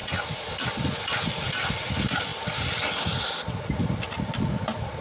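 Chopped onions sizzling in oil in a kadai while a spoon stirs them, scraping against the pan about twice a second.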